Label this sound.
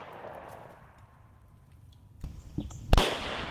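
revolver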